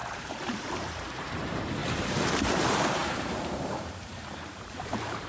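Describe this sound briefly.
Small waves washing up on a sandy beach.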